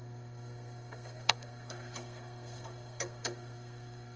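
Steady low electrical hum from the powered-up electromechanical pinball machine, with a few faint sharp clicks, the loudest about one and a half seconds in and two more close together near the end.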